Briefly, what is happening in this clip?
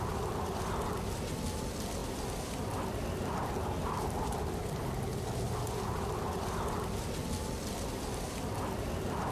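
Waterfall: a steady rush and splash of falling water.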